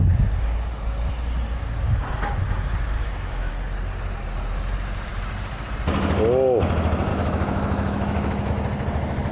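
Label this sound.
motor grader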